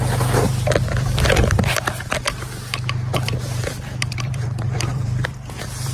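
Camera handling noise: irregular clicks, knocks and rustling as the camera is picked up and moved about, over a steady low hum.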